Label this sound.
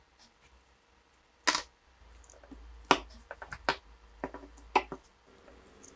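hand file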